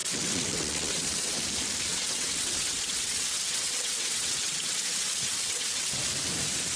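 Heavy downpour of rain, a dense steady hiss that begins abruptly a moment in, with a low rumble of thunder underneath.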